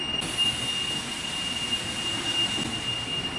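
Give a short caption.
Large lathe running steadily, turning a big steel disc in its four-jaw chuck: a constant high-pitched whine over an even machine hum.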